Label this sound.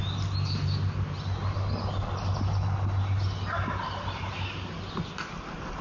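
turkey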